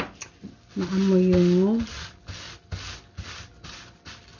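Plastic-gloved hands rubbing and smoothing a sheet of dried seaweed on a bamboo rolling mat, a run of scratchy strokes at about three a second. About a second in, a woman's voice holds one brief hummed note.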